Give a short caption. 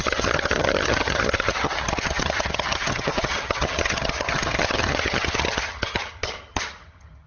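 Firecracker strings set off inside a metal frying pan and a cooking pot.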